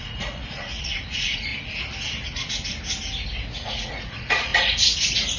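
Young budgerigars chattering and chirping, getting louder and busier near the end.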